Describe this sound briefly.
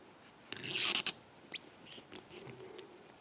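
Small hand thread tap being turned in a pin chamber of a euro cylinder plug, cutting threads by hand: scattered metal scrapes and clicks.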